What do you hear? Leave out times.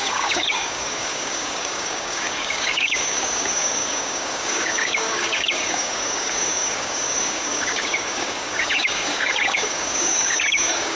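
Savannah ambience: scattered short bird chirps over a steady high insect buzz and background hiss.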